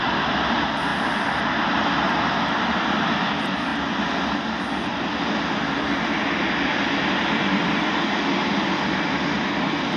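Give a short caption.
The four Rolls-Royce Trent 500 turbofans of an Airbus A340-500 at low taxi thrust, giving a steady jet noise that holds even throughout.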